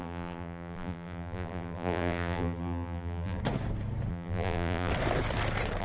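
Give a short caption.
Rubbish being sorted by hand inside a full dumpster: plastic bin bags rustling and crackling, with a handful of sharp knocks and clinks of cans and bottles scattered through.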